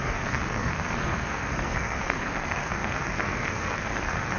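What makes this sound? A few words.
rain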